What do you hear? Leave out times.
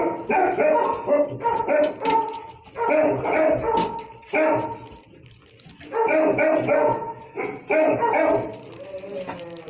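Dog barking repeatedly in short runs.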